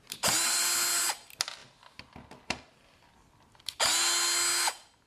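Craftsman power drill with a screwdriver bit backing screws out of a TV's rear cover, in short runs: two runs of about a second each, and a third starting near the end. Each run rises quickly in pitch as the motor spins up, then holds steady until it stops. Short clicks come between the runs.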